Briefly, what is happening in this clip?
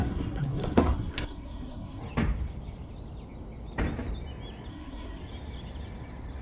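Delivery box truck at the kerb.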